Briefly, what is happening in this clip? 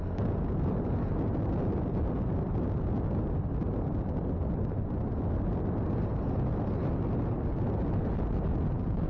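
Motorcycle engine running under a rushing noise.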